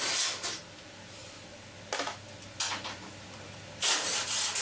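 Scraping and rubbing of a hand screwdriver working the screws of a generator's grill panel. It comes in short bursts: one at the start, two brief ones around two and three seconds in, and a longer one near the end. A steady low hum runs underneath.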